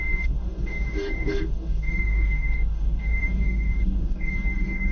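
A car's in-cabin warning chime beeping steadily, a long high beep about every second and a bit, five times, over loud engine and road rumble inside the moving car.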